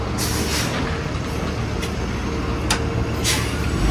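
Steady outdoor background hum like traffic or a building's air-handling unit, broken by two short hissing bursts and a couple of sharp clicks as the building's glass entrance doors are passed through.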